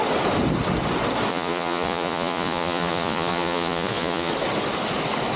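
Water cascading down a rock wall into a fountain basin, a steady splashing rush.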